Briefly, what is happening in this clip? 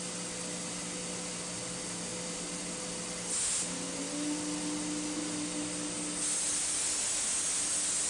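Multicam MG205 CNC router with a 15 HP spindle running: steady humming tones under a loud hiss.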